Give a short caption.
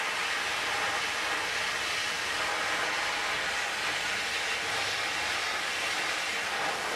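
Pressure-pot sandblaster blasting abrasive grit against a steel moped frame: a loud, steady hiss of compressed air and grit.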